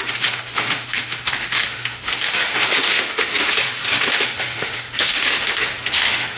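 Peel-and-stick vinyl wallpaper and its paper backing crackling and crinkling in a fast, irregular run as the sheet is peeled, lifted and pressed flat onto the wall by hand.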